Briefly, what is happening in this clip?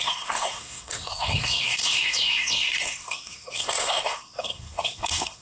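Chickens squawking in alarm while a hound pup chases them.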